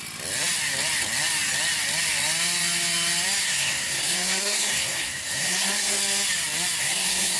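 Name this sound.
forestry tractor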